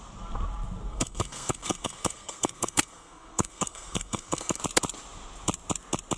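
Airsoft guns firing in a skirmish: a string of sharp, single cracking shots, irregular, about four or five a second from a second or so in.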